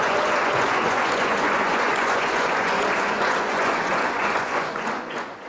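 Applause: many hands clapping in a dense patter, fading out near the end.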